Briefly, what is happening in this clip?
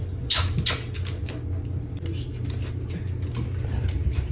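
Dogs' claws clicking and tapping on a hard floor as they move about: irregular runs of small ticks.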